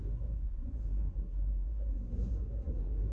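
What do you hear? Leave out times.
Car interior while driving slowly: steady low rumble of the engine and tyres on the road.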